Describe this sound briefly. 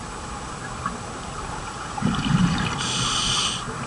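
Scuba diver breathing through a regulator: a muffled inhale.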